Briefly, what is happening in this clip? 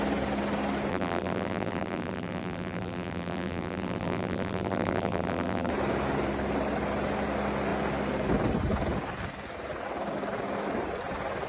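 Helicopter hovering low overhead, its rotor and turbine running loud and steady.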